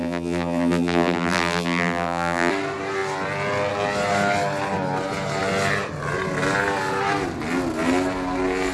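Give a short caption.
ZDZ 97cc two-stroke petrol engine with a tuned pipe, driving the propeller of a large-scale Extra 330LX aerobatic model plane in flight. Its pitch falls, rises and falls again as the throttle changes through the manoeuvres.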